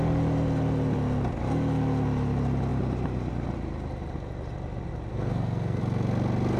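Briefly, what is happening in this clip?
KTM 1290 Super Duke R's V-twin engine under hard riding, revving up through the gears and dropping back off the throttle again and again, its pitch rising and falling with each pull.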